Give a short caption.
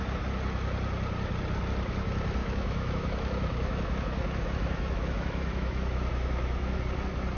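Triumph Tiger 1200 XRT's inline three-cylinder engine idling steadily.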